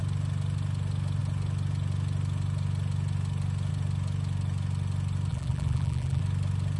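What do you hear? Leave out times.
Volkswagen Golf R (Mk7) turbocharged 2.0-litre four-cylinder, rebuilt with forged internals, idling with a steady, even low hum.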